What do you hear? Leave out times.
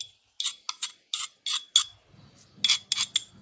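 Metal spoon scraping and clinking against a ceramic bowl and ceramic filter funnel as wet chopped radicchio is scooped into the filter: a long run of small irregular clinks and scrapes.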